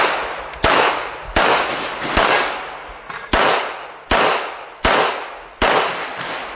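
A 9mm Smith & Wesson M&P9 Pro pistol firing rapidly in a string of eight shots, most under a second apart with a slightly longer pause in the middle. Each shot is followed by a long echoing tail.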